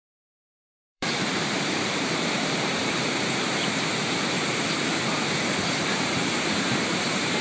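Steady rush of flowing water from a valley stream, cutting in abruptly a little over half a second in.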